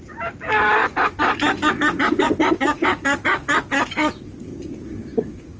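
Rooster clucking in a rapid run of short clucks, about five a second, starting about half a second in and stopping some three and a half seconds later.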